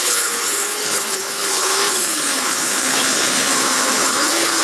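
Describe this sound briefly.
A small petrol engine with a buzzing note, revving up and easing off again and again.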